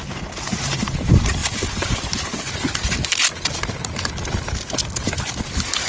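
Wind buffeting the microphone in uneven low gusts, with scattered clicks and knocks from handling the nylon straps, buckles and hose of a small scuba-tank backpack: a thump about a second in and a sharp click about three seconds in.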